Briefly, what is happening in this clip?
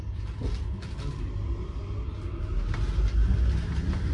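Yurikamome rubber-tyred automated train accelerating: a rising electric motor whine climbs steadily in pitch over a low rumble that grows louder as the train gains speed.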